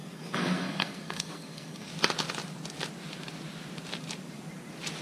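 Handling noise of a rope being wrapped around a small engine's starter pulley: a brief rustling scrape about half a second in, then scattered clicks and taps.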